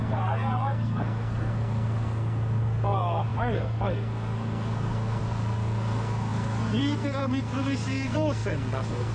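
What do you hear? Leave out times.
Motorboat engine running steadily at cruising speed, a constant low drone, over the rush of wind and water past the hull.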